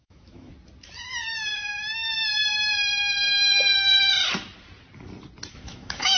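A kitten gives one long, high meow lasting about three and a half seconds, its pitch slowly sinking. Near the end a shorter, rougher cry follows.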